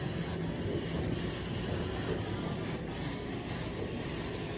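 Hot-water carpet extraction wand working: a steady rush of vacuum suction with hissing spray as the wand is drawn across the carpet.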